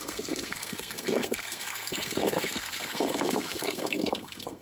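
Hand-operated bilge pump being worked by its handle, with water spurting and splashing from its hose into the sea in uneven surges with the strokes: the pump is drawing water, so it works.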